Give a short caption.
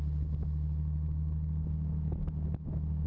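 TVR 3000S's Ford 3.0-litre V6 engine running steadily at cruise, heard from inside the open cockpit.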